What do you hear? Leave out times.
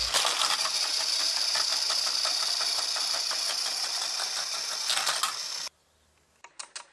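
Battery-powered Plarail Thomas toy train's small motor and gearbox whirring, with clicks from the plastic wheels and track.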